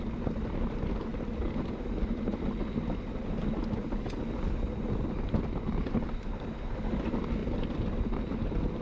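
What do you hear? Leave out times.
Mountain bike ridden over rocky dirt single track, picked up by a bike-mounted camera. Irregular clacks and knocks come first.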